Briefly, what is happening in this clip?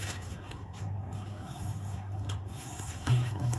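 Stiff cardstock being folded and creased by hand along scored lines: rustling and crackling of card, with sharp crinkles at irregular moments.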